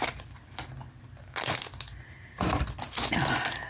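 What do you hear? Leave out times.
Clear plastic cellophane packet of metal cutting dies crinkling as it is handled and pulled at, in short irregular crackles.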